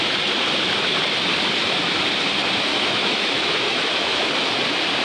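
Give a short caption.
Shallow river water rushing steadily over a rock ledge, a constant even roar of flowing water.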